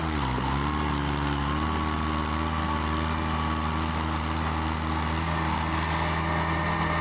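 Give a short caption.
Diesel tractor engine revving up and down over and over.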